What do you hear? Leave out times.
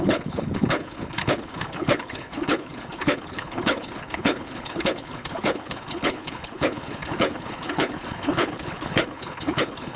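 A 6 HP Amanco single-cylinder stationary oil engine running steadily. It gives a regular beat of sharp strokes with lighter mechanical clicks between them.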